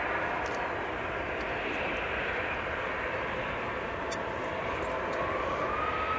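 Distant jet noise from the Antonov An-225's six turbofan engines as the aircraft rolls along the runway after landing: a steady rushing roar. A thin whine rises slightly about five seconds in and then holds.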